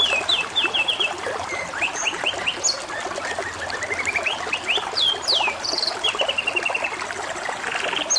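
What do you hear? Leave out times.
Domestic canary singing, phrase after phrase of fast repeated trills and chirps, over a steady trickle of running water.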